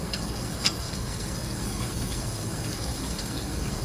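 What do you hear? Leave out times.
Flour-and-egg-coated pork cutlet frying in hot oil in a pan.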